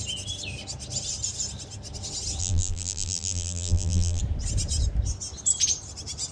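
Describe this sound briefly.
Tits calling and singing around a nest box: brief high twittering.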